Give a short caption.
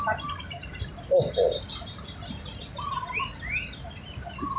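Several birds calling and chirping.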